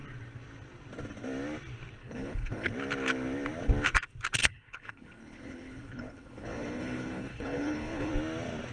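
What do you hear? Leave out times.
KTM 300 two-stroke dirt bike engine ridden hard, its pitch rising and falling again and again as the throttle is opened and shut.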